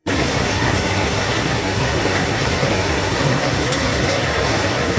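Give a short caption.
Fresh-cut potato fries sizzling and bubbling steadily in the hot oil of a commercial deep fryer, with a low hum beneath.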